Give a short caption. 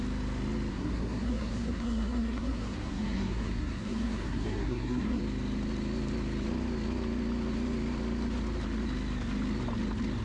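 Adventure motorcycle engine running steadily as the bike rides an off-road trail, its pitch shifting slightly with the throttle.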